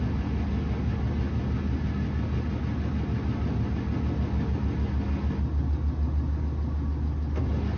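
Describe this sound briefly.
Samsung front-loading washing machine running, its drum motor humming steadily with a fast even pulse.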